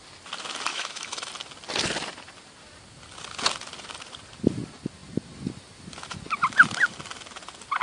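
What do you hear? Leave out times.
Bulbuls bathing in a shallow pond.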